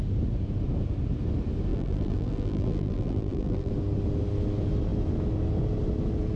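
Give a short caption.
Motorcycle engine pulling under way over steady wind and road noise, its pitch climbing slowly.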